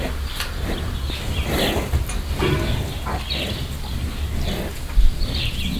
wahlhausen, cowshed, trough
Evening Time at a cowshed. Many Cows standing close by close at a trough. The sound of mouthes and tongues plus some metallic rattling of the trough as the cows move.
Wahlhausen, Kuhstall, Bottich
Am Abend bei einem Kuhstall. Viele Kühe stehen nah beieinander an einem Bottich. Das Geräusch ihrer Mäuler und Zungen sowie ein metallenes Rattern der Bottiche, wenn die Kühe sich bewegen.
Wahlhausen, étable à vaches, abreuvoir
Le soir dans une étable à vaches. De nombreuses vaches concentrées autour d’un abreuvoir. Le bruit des bouches et des langues plus le raclement métallique de l’abreuvoir quand les vaches bougent.
Project - Klangraum Our - topographic field recordings, sound objects and social ambiences
Hosingen, Luxembourg, 11 July, 14:06